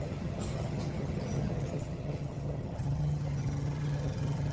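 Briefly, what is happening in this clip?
Cabin sound of a KiHa 48 diesel railcar under way.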